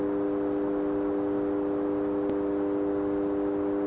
Ленинский пр-т., Москва, Россия - Near the transformer substation
Night. Quietly. Spring. Yard. You can hear the transformer substation humming.
16 May, 01:10